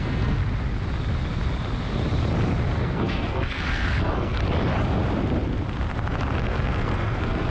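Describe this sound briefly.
Wind buffeting a point-of-view camera's microphone during a parachute descent under canopy: a loud, steady low rumble that swells and eases in irregular gusts.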